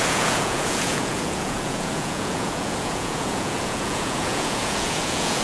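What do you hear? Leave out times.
Sea surf breaking and washing around the legs in the shallows, a steady rushing wash with a few louder surges.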